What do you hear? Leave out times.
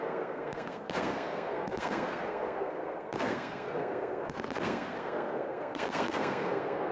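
Röder Farbrausch fireworks battery firing.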